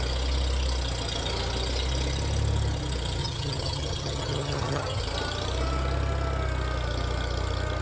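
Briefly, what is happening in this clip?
Farmall tractor engine idling steadily, left running to warm up before an oil change.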